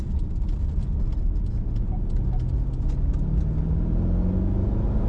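2002 Chevrolet Corvette C5's LS1 V8 and road noise from inside the cabin: a low steady rumble, then about three seconds in the engine note starts climbing steadily as the car accelerates in gear.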